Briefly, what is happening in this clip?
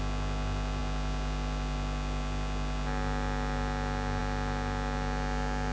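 Steady electrical mains hum: a buzzing stack of fixed tones with no other sound.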